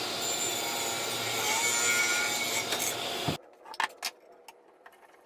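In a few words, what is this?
radial arm saw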